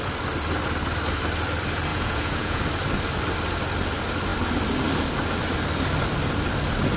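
A vehicle engine running steadily while driving, with road noise and a steady low hum.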